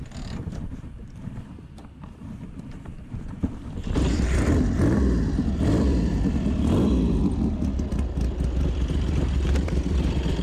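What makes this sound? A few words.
motorcycle engine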